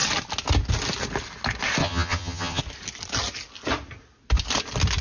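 Hands opening a small cardboard trading-card box and handling the foil card pack inside: irregular crinkling and rustling of cardboard and foil, with a short gap of silence near the end.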